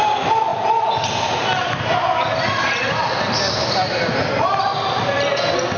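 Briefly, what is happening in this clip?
Game sounds on a hardwood basketball court in a large gym: voices of players and onlookers echoing in the hall, with a basketball bouncing off the floor.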